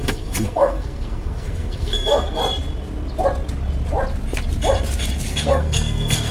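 A dog barking repeatedly, about one short bark a second, over a low steady rumble.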